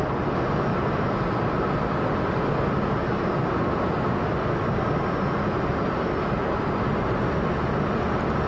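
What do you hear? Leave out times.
Steady road noise of a car driving at expressway speed: tyres on asphalt and the engine running.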